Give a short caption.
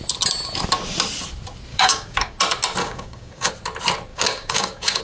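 Light metallic clicks and ticks of a 5 mm hex key (L wrench) working the bolts of a bicycle disc brake caliper.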